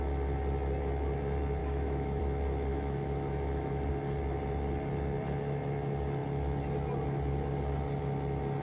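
Motorboat engine running at a steady pitch.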